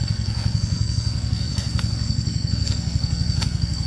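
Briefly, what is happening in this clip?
A motor engine running steadily at an even pace, with a steady high thin tone above it.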